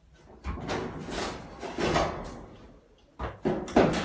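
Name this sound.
demolition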